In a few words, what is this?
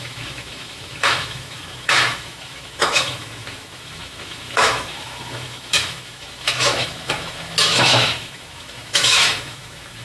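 spatula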